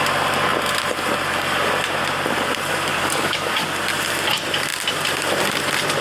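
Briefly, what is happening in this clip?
Compact tractor's engine running steadily under load as it tugs on a chained maple trunk that is wedged tight, with branches and brush cracking and snapping throughout.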